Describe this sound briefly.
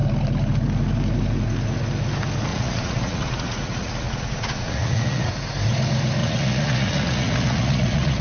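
A large early-1970s American sedan's V8 idling.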